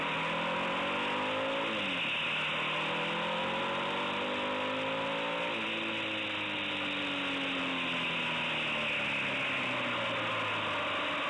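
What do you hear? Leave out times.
Motorcycle engine running under way, heard over loud steady wind rush on the camera.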